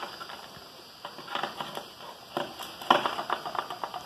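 Maned wolf eating from a metal tray: irregular bursts of crunching and clicking, the strongest about three seconds in.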